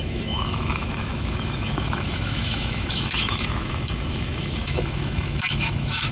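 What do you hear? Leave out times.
A few sharp metallic clinks from a stainless steel cook pot and spoon being handled, in small clusters, over steady outdoor background noise with faint bird calls.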